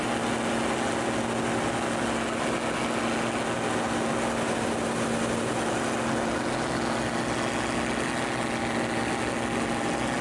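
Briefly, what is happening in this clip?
Propeller-driven light aircraft in flight.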